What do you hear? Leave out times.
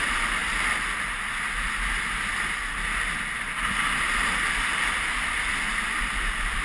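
Steady rush of wind and snow hissing under a downhill run on groomed snow, heard through a GoPro camera, swelling and easing slightly.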